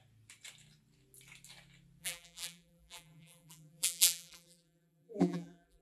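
Crab shell cracking and snapping as claws are broken apart by hand: scattered sharp cracks, the loudest a pair about three and a half seconds in, then a duller knock about a second and a half later.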